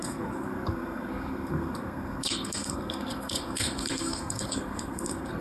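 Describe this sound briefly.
A utility-knife blade cutting and scraping through a crumbly soap ball, giving faint, irregular crackles and crunches.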